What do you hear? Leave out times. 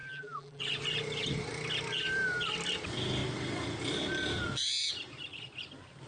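Cockatiels chirping in quick clusters.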